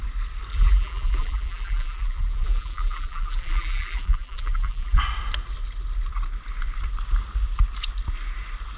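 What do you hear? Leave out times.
Paddle strokes and water splashing and lapping around a stand-up paddleboard, with scattered small splashes and a steady low rumble underneath.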